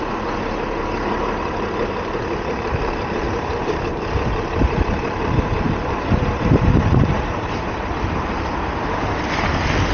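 Downtown street traffic with a heavy vehicle running nearby, a steady rumble of engines and tyres. About six seconds in, a few low rumbling thumps are the loudest part.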